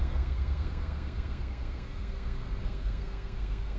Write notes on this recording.
Next to the factory, traffic sound